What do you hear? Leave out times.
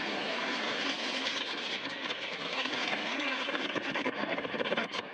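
Shortwave static and hiss from a Tecsun PL-880 receiver as it is tuned across empty frequencies in the 41-metre band.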